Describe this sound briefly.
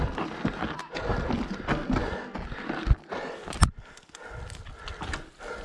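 Mountain bike ridden over rough, stony trail, its frame and parts rattling with irregular sharp knocks over a rushing noise.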